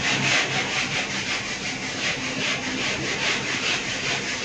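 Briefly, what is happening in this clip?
A duster rubbing marker writing off a whiteboard in quick back-and-forth strokes.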